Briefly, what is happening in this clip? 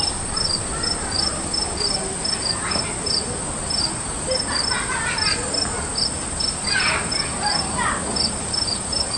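Insects chirping: a steady high-pitched trill.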